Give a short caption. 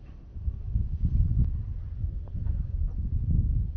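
Wind buffeting the microphone in uneven gusts.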